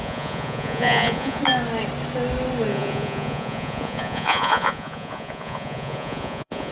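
Clinks and knocks of kitchen ware: a few light clicks, then a quick cluster of sharp clinks about four and a half seconds in, the loudest sound. A low steady hum runs underneath and stops suddenly about six and a half seconds in.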